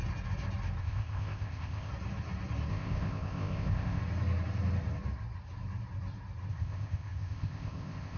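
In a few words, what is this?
car engine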